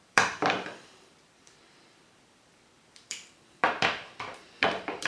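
Electrical insulation tape being pulled off the roll and torn: short sharp snaps, two about half a second in and a quick run of them in the last two seconds.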